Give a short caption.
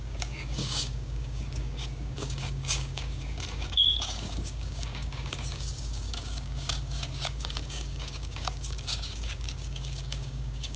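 Paper being handled: scattered light crinkles, clicks and tearing as sheets and strips of construction paper are worked and rolled into a tube.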